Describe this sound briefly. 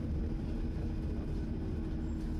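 Volvo B7TL double-decker bus heard from inside the saloon.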